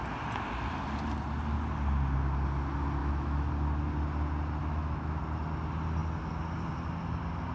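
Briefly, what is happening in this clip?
A vehicle engine runs with a steady low hum over a hiss of road noise.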